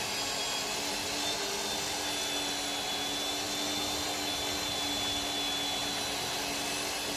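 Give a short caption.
Heavy-duty electric drill, chained and braced to a truck's steel chassis frame, running steadily as it drills into the frame: a high, steady motor whine over a low hum.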